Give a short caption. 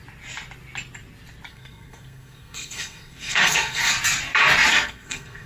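Metal hardware clinking and rattling as door-frame parts and screws are handled: a few light clicks.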